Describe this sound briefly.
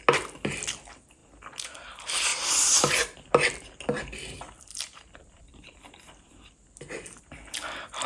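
Close-miked eating of spicy Korean instant noodles: wet chewing and mouth clicks throughout.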